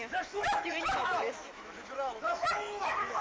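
A woman's shrill, agitated shouting in short broken bursts, with other voices nearby.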